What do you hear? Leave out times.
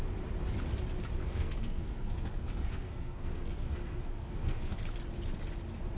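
Steady cab noise of a Scania S500 truck cruising on a highway: a low engine and road rumble with a faint steady hum above it.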